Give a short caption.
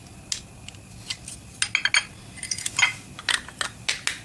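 Knife slicing lipstick, with occasional light ticks as discs drop into ceramic bowls, over a steady low hum.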